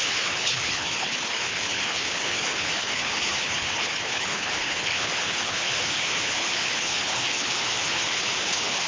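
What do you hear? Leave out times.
Heavy typhoon rain falling steadily, a dense even hiss of rain on the ground and thatched roofs.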